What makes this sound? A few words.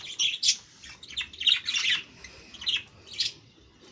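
budgie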